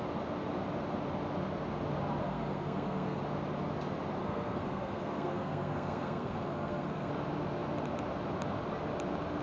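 Inside an MTR M-Train electric metro car while it runs: the steady rumble of wheels and running gear with an even low hum, and a few faint clicks near the end.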